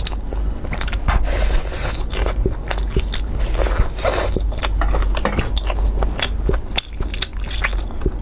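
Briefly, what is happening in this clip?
Close-miked eating: biting into and chewing grilled, chili-spiced meat skewers, with irregular bites, chews and mouth sounds throughout.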